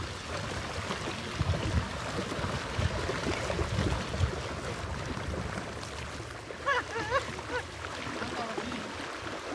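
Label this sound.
wind and waves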